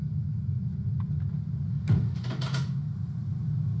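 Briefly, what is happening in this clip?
A steady low background rumble.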